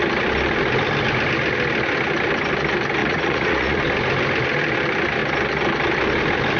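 The Cummins Big Cam IV 400 inline-six diesel in a 1988 Kenworth K100E cabover running steadily at idle, after sitting unused for nine years.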